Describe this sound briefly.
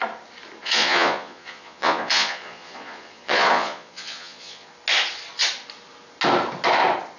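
Irregular sharp knocks and taps, about a dozen strong ones, with a few longer scraping noises, as a mold is worked apart to free a vertical stabilizer part.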